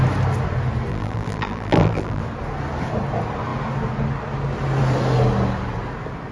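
Leather boot welt being hand-stitched, thread drawn through the welt, with two sharp clicks, one about one and a half seconds in and one near the end, over a steady low hum.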